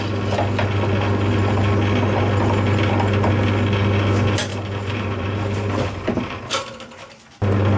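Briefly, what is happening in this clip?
Metal lathe running with a steady motor hum while a twist drill cuts the flywheel's centre bore.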